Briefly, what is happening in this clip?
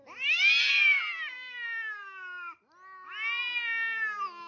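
Cats yowling at each other in a hostile standoff: two long, drawn-out yowls that bend up and down in pitch.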